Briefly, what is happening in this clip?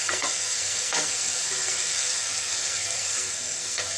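Shredded cabbage sizzling in hot oil in a metal kadai, giving off its water as it wilts. It is stirred.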